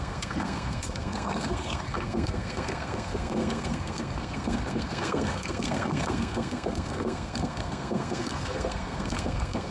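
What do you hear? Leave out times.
Water lapping against the hull of a small inflatable boat, with wind rumbling on the microphone.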